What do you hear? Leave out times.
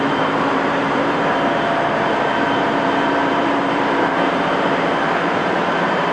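Steady, loud machinery noise of a JCB backhoe loader's diesel engine running in an enclosed workshop, with a constant hum and no change in speed.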